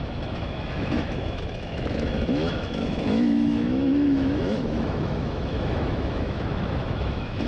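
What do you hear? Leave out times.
2020 KTM 300 EXC two-stroke dirt bike engine being ridden, revving up and falling back in several bursts over a constant noisy background.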